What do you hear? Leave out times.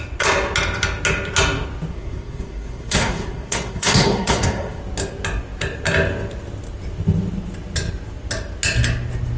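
Scattered small metallic clicks and taps as an Allen key works the set screws on stainless steel sink-leg collars and the legs knock lightly against the steel frame.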